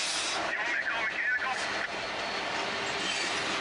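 Freight train led by a KCS AC44CW and a Norfolk Southern SD70ACU diesel rolling slowly past, a steady rumble of wheels on rail. Between about one and two seconds in, the wheels squeal in high, wavering tones.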